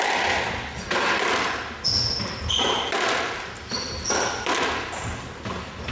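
Squash rally: the ball is struck by racquets and smacks off the walls about once a second, each hit ringing around the enclosed court, with short high squeaks of court shoes on the wooden floor in between.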